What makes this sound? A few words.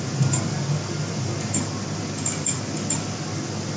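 computer mouse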